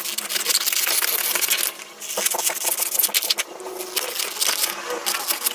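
Scissors cutting through printed paper pattern sheets: a run of faint, quick snips with paper rustling, broken by a short pause about one and a half seconds in.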